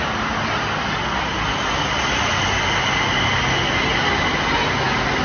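Steady engine drone with a low hum under a constant wash of noise.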